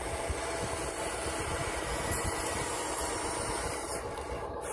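Radio-controlled scale excavator running with a steady, engine-like mechanical hum as it swings its boom up out of the pit.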